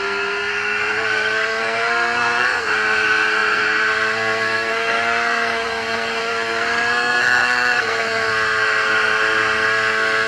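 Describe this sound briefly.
Racing motorcycle engine at high revs, heard close up from the onboard camera at race speed.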